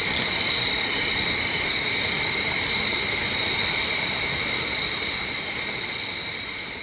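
Night chorus of crickets: a steady, unbroken trill at two high pitches, fading out near the end.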